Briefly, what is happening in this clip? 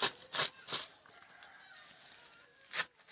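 Mustard greens cut by hand with a small knife.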